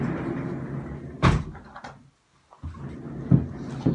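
Rummaging by hand among stored things while searching for a snuff tin: a rustling, sliding noise that fades over the first second and a half, then a sharp knock, and a softer knock near the end.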